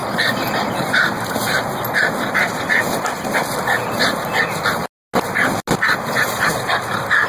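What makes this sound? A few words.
dog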